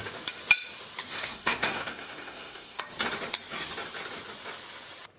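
Pork slices sizzling in a hot wok while a metal spatula scrapes and scoops them out, with several sharp clinks of metal on the wok. The sizzle stops abruptly about four and a half seconds in.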